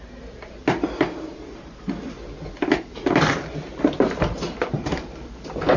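Irregular light knocks, clicks and rustles in a small room, the sounds of someone moving about among debris and clutter, with a short noisier rustling patch about halfway through.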